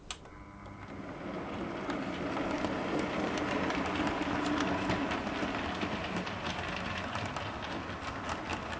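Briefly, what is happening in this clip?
Model J50 tank engine running on the layout: the small electric motor whirring and the wheels rattling and clicking over the track. It swells and fades several times as it comes near and goes away.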